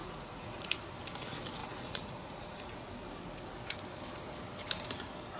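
Scattered light clicks and ticks as a pointed craft tool picks at the paper liner of double-sided tape on the back of a small paper embellishment.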